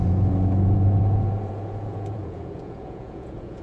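Car engine pulling with a steady low hum heard from inside the cabin, then dropping away about one and a half seconds in as the throttle eases off.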